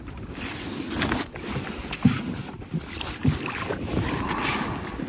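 Water splashing and lapping at the side of a plastic fishing kayak as a landing net is dipped and moved in the water, with wind rumbling on the microphone. Two dull knocks, a little over a second apart, come near the middle.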